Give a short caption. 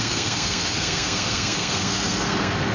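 HOMAG Centateq N-700 nesting CNC router running: a steady loud machine noise with a high air hiss that cuts in, stops and cuts in again.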